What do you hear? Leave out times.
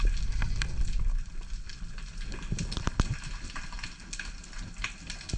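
Underwater reef ambience: a dense, steady crackle of tiny clicks.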